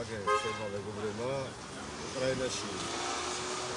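A man talking on a city street, with a short, high car-horn toot about half a second in.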